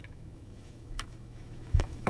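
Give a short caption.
Trolling reel letting out line.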